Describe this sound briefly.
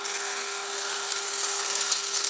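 Band saw running with a steady hum while its blade cuts curves through a pine board, the cutting noise swelling and dipping as the wood is fed and turned.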